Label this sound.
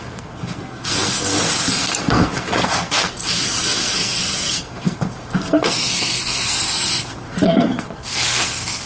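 aerosol can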